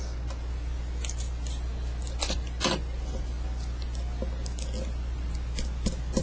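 Paper being folded and creased by hand: scattered crinkles and clicks, two sharper ones about two and a half to three seconds in and a quick cluster near the end, over a steady low hum.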